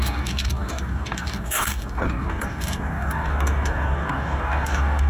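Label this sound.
footsteps, tailgate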